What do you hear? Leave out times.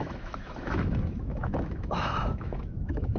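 Wind rumbling on the microphone and water washing against the hull of a small personal watercraft at sea, with about four short, louder splashes.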